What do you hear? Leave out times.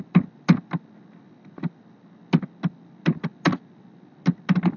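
Computer keyboard typing: short, irregular bursts of keystrokes with brief pauses between them.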